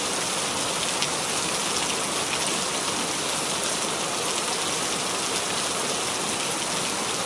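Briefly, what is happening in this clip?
Steady rain falling, an even hiss made of many small drops, with no change in strength.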